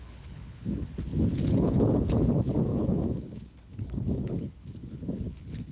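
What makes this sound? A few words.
wind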